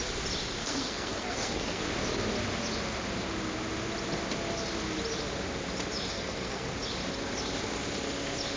City Street Ambience
A field recording took with two Samson CO2 in a narrow spaced pair arrangement from a balcony at the 1st floor in Roma, Italy.